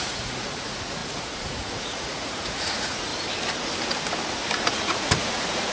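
Steady hiss of outdoor background noise, with a few faint clicks and rustles as spare cable is tucked into a bag on a bicycle frame. One sharper click comes about four and a half seconds in.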